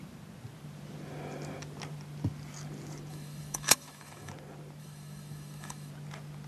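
Slap Happy Flap topwater plug being twitched across a still pond: soft splashing at the surface and a few sharp clicks, the loudest about three and a half seconds in, over a steady low hum.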